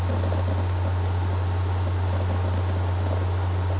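Steady low hum with faint hiss, unchanging throughout: the background noise of the narrator's recording setup.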